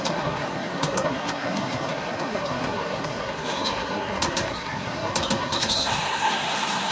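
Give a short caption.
Ride-on live steam miniature locomotive running along its track.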